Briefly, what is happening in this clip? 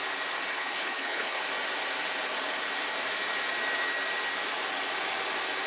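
Bosch GTS1031 10-inch table saw running free with no cut.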